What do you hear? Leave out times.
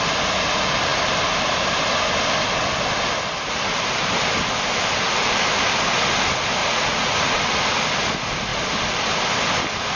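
Loud, steady rush of water pouring out of the lower end of a turning 100 kW Landustrie Archimedean screw hydro turbine and churning white over rocks into the river, like a weir.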